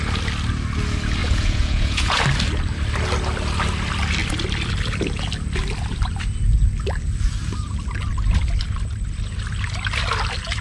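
Muddy water sloshing and trickling as a person wades and works a woven bamboo basket scoop through a shallow ditch, with one sharper splash about two and a half seconds in, over a low steady rumble.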